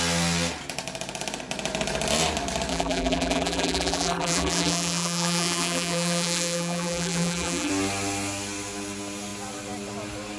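Small two-stroke engine running and revving: a steady note that drops off about a second in, then the pitch climbs and falls again before the sound fades toward the end.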